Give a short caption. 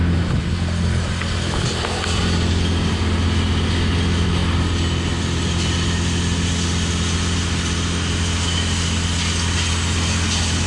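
Boat motor running with a steady low hum, with a few faint clicks over it.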